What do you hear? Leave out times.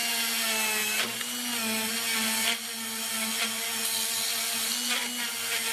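Handheld electric rotary tool running at a steady high speed, a buzzing motor whine with a hiss of its spinning attachment scrubbing a chassis ground lug, to clean off paint and corrosion so the lug makes good electrical contact.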